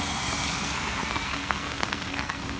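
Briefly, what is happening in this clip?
Steady hiss of heavy rain and rushing floodwater from storm runoff pouring through roadside ditches and down a spillway.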